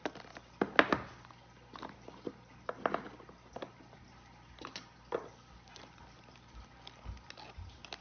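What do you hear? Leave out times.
Hands opening a small cardboard album box and handling its plastic wrapping: scattered crinkles, rustles and light taps.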